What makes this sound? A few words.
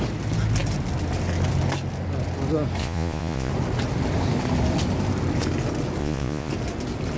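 rumble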